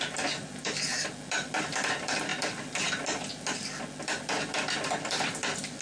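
Metal spoon stirring apricot jam and cinnamon in a small ceramic bowl, clinking and scraping against the bowl in quick, irregular strokes.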